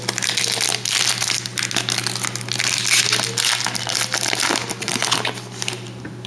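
Foil wrapper of an Upper Deck Trilogy football card pack being crinkled and torn open by hand: a dense run of crackles that dies away about five and a half seconds in.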